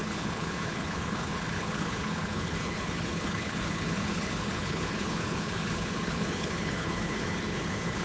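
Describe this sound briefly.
Steady aircraft engine and airframe noise heard from inside the cabin: a loud, even low drone with a thin steady whine above it.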